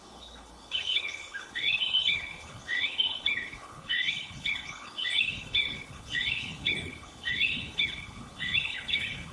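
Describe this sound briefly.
Chinese bamboo partridge calling loudly.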